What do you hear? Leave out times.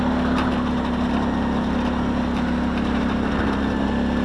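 Kawasaki Brute Force 650 ATV's V-twin engine running at a steady pace as the quad drives along.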